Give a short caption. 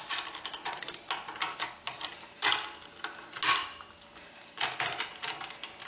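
Stainless steel tri-clamp end cap being seated on a butterfly valve's sanitary ferrule and the hinged clamp closed around it: irregular metal clicks, clinks and light scrapes, several ringing briefly.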